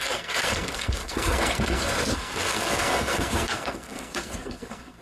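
Plastic bubble wrap crinkling and rustling against cardboard as a packed computer terminal is unwrapped from its box, with a few sharp knocks along the way, the loudest just before the end.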